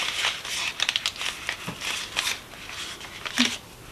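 Kraft paper wrapping crinkling and rustling in irregular crackles as small soap packages tied with twine are handled and unwrapped by hand.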